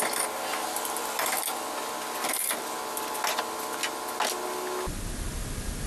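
Homemade steel bar clamps clicking and knocking against each other and a wooden wall rack as they are hung up, a handful of separate sharp knocks with the loudest about two and a half seconds in. The knocks stop about five seconds in, leaving faint room tone.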